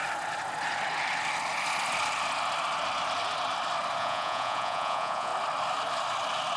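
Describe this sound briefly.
Jakadofsky Pro 6000 model gas turbine powering a 1:6 scale RC Bell AH-1W Super Cobra helicopter, running steadily in flight with an even rushing whine.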